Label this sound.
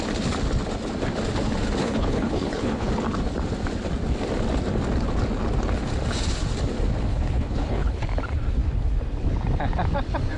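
mountain bike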